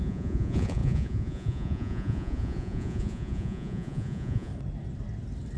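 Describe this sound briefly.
Steady low rumble of road and engine noise from a car driving on a city street.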